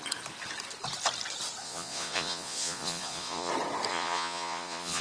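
Sea water slapping and splashing against the hull of a small boat, with wind on the microphone. A louder rushing swell of water noise rises about three and a half seconds in and lasts over a second.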